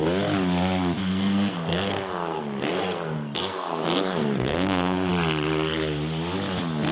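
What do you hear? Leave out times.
Kawasaki KLX140 dirt bike's four-stroke single-cylinder engine ridden wide open, its pitch rising and falling over and over as the rider revs through the gears and backs off for turns and jumps.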